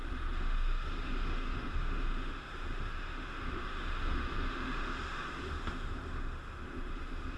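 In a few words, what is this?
wind and waves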